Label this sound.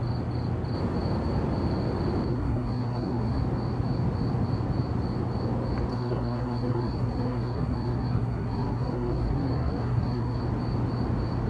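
cricket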